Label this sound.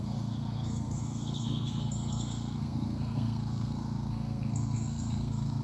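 generator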